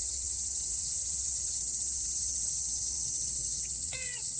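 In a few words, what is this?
cat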